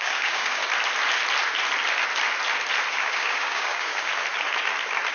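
Conference audience applauding steadily, a dense patter of many people clapping at the end of a talk.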